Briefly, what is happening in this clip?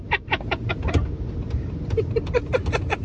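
Tunnel car-wash machinery and the idling car, heard from inside the cabin: a steady low rumble.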